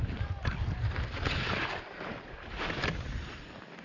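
Skis turning through soft, chopped snow, the hiss of the skis and spray swelling twice with the turns, over a steady rumble of wind on the action camera's microphone.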